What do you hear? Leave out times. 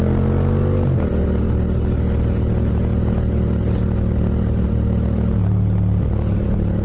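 Yamaha MT-07 (FZ-07) 689 cc parallel-twin engine running under way.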